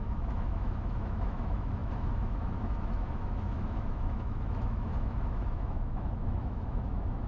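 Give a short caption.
Mercedes-Benz Travego coach cruising on the highway, heard from inside at the front: a steady low drone of engine and road rumble that stays even throughout.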